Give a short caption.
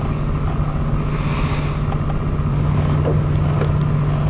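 Electric bow-mount trolling motor running with a steady low hum.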